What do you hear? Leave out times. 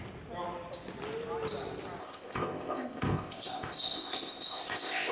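Basketball bouncing on a hardwood gym floor during live play, with indistinct shouting voices from players and spectators, all ringing in a large gym.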